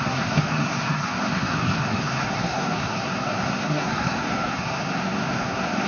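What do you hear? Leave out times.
Automatic flow-wrap packaging machine running with a steady mechanical hum as it folds and seals rice cakes into plastic film.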